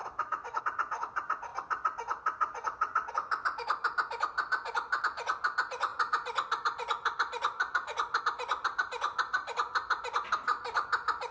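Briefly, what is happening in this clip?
Chukar partridge giving its rallying call.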